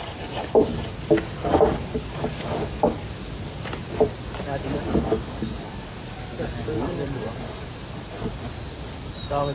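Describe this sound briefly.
A steady, high-pitched chorus of insects ringing throughout.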